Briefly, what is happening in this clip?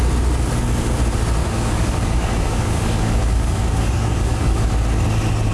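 Cessna 172's piston engine and propeller droning steadily, heard inside the cabin through the final approach, touchdown and landing roll.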